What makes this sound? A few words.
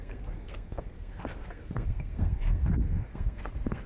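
footsteps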